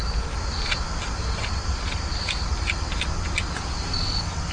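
Scattered light clicks and taps from hands fastening a cable onto a 12-volt battery terminal, over a steady low rumble.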